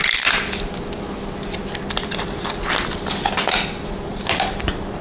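Small plastic and paper packaging being unwrapped by hand: a brief burst of crinkling right at the start, then a few short clicks and rustles as a charging cable is pulled free, over a steady low background hum.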